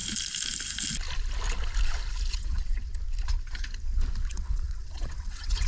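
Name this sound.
water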